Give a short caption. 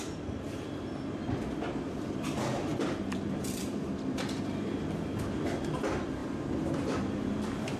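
Steady machine hum with about twenty irregular sharp clicks and knocks as PVC film and paper are handled and positioned on the bed of a high-frequency PVC welding machine.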